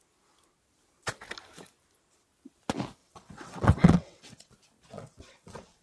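Scattered clicks and rustles of hands handling a freshly caught perch and its metal spoon lure, with a louder rustling thump about three and a half seconds in.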